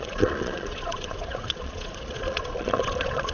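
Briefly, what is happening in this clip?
Underwater sound picked up by an action camera held below the surface: a steady, muffled wash of water scattered with many small clicks, and a few soft low swells.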